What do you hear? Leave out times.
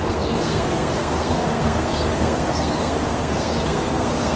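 Steady outdoor hiss of misting fans blowing, with faint, scattered high bird chirps.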